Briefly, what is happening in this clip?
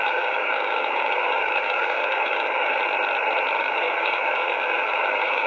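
Icom IC-R75 shortwave receiver in upper-sideband mode on an empty HF channel: a steady hiss of band static and noise in the narrow voice passband, with no signal on the frequency.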